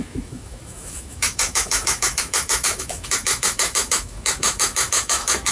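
Marker tip tapping rapidly on a dry-erase board, about seven quick taps a second, starting about one and a half seconds in with a short break near the end; the marker is making dots on the board.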